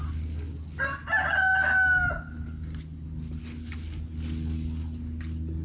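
A rooster crowing once, about a second in: a single call of about a second and a half that dips in pitch at its end.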